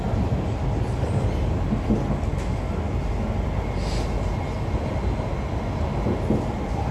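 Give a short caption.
C151A metro train accelerating, heard from inside the car.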